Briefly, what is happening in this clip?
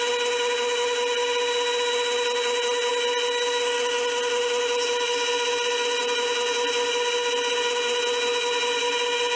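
Chinese variable-speed mini lathe running steadily at speed with a constant high whine from its motor and gearing while a boring bar takes a light finishing cut.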